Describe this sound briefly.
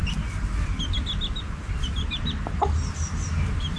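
Domestic chickens clucking, many short repeated calls, over a steady low rumble.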